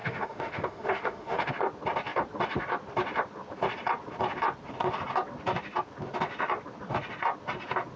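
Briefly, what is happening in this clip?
Kitchen knife chopping red onion and green bell pepper on a wooden cutting board: a long run of quick knife taps on the board.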